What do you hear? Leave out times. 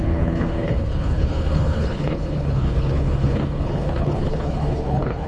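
Kawasaki Ninja 150 SS two-stroke single-cylinder engine on the move.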